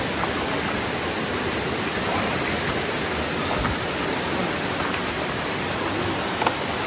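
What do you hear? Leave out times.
Steady rush of river water flowing around the waders, loud and even.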